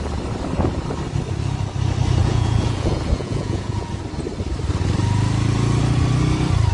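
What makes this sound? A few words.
motorcycle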